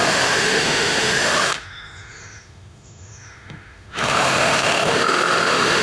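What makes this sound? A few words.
drill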